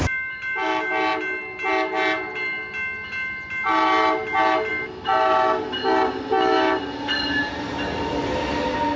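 Passenger locomotive horn sounding a series of long and short blasts as the train approaches a grade crossing, then the train's wheels rolling past near the end. A heavy freight train rumble cuts off abruptly just at the start.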